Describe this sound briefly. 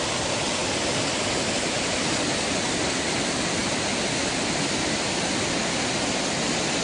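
Mountain stream and waterfall rushing over rocks, a steady loud hiss of falling water.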